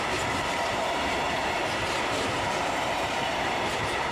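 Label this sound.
freight train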